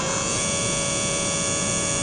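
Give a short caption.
Small circulation pump and ultrasonic tank running together.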